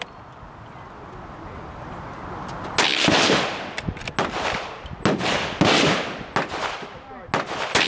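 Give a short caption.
Gunshots at an outdoor shooting range: about nine loud reports at irregular intervals, each trailing off in an echo, with many fainter, sharper cracks from other firing points in between.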